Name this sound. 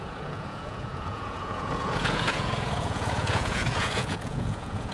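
motor scooter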